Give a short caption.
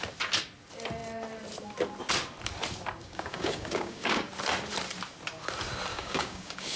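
Hands handling a plastic folder and papers: a quick run of clicks, knocks and rustling.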